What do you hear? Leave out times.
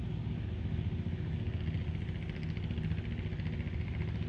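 An engine running steadily, a low hum that holds the same pitch throughout.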